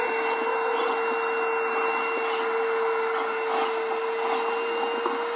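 A small electric motor running steadily, a continuous whining hum with a noisy rush.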